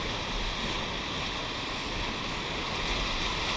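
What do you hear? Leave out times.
Whitewater river rushing steadily, a continuous even wash of moving water.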